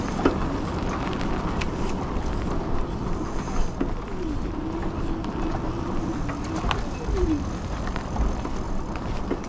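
Riding noise from an e-bike rolling along a wet paved trail: steady wind and tyre noise with scattered light ticks and rattles, and a faint wavering whine through the middle.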